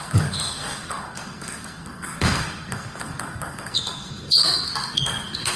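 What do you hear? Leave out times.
Table tennis rally: the celluloid ball clicks off bats and table again and again, with short high squeaks of shoes on the wooden floor and a couple of low thuds of footfalls as the players move.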